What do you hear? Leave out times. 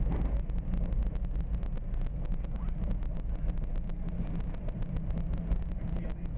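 SEPTA Regional Rail commuter train running along the track, heard from inside the passenger car: a loud, steady low rumble of wheels on rail and the train's running gear.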